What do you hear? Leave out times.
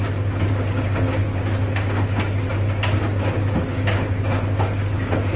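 Arçelik 2200 front-loading washing machine in its intermediate rinse: the drum tumbles wet laundry with a steady low motor hum and sloshing water.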